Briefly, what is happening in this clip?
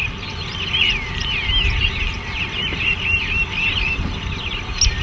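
Many birds chirping and calling over faint outdoor background noise.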